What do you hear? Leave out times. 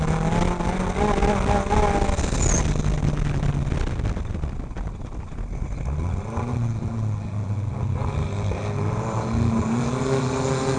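Off-road racing truck's engine heard from inside the cab.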